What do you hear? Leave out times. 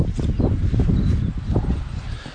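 Wind buffeting the camera microphone: a loud, irregular low rumble, with scattered short knocks from the handheld camera being moved.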